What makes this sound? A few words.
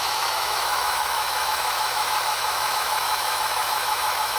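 hydraulic pump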